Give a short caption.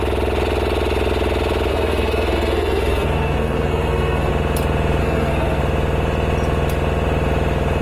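Diesel engine of a munitions lift truck (bomb loader) running steadily at idle.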